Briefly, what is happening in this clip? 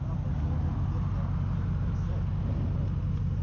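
A car engine idling steadily with a low, even rumble, with voices in the background.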